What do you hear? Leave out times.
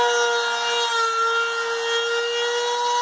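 Makita router on a homemade CNC machine, spinning at high speed and milling a letter out of a wooden board. It gives a steady high-pitched whine with a cutting hiss, and the pitch wavers slightly as the bit takes load along the cut.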